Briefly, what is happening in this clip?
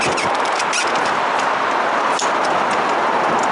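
CSX diesel freight locomotive approaching slowly with its engine running, heard as a steady noise.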